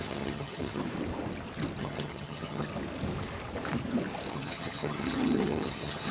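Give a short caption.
Wind buffeting the microphone and water lapping against a small fishing boat's hull.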